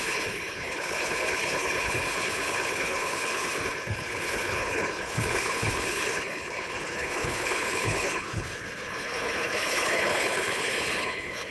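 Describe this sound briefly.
1/14-scale RC excavator's electric motors and gears whining, the pitch rising and falling as the boom, arm and bucket move, with occasional low knocks.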